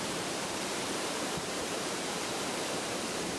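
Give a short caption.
Flash-flood water rushing down a small creek bed in a steady, loud torrent, mixed with the hiss of heavy rain.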